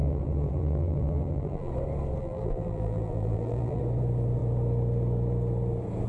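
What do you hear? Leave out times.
Road vehicle driving at a steady speed.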